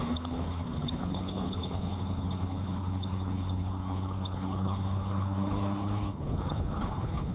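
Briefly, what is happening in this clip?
2005 Pontiac Grand Prix's engine heard from inside the cabin, running hard under throttle, its pitch dropping away and climbing back up several times as the throttle is lifted and reapplied.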